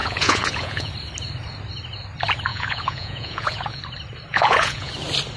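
Rubber waders stepping and sloshing through shallow water and grass: a few separate, irregular splashy steps, the loudest about four and a half seconds in.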